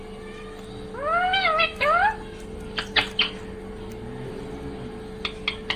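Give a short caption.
Rose-ringed parakeet calling.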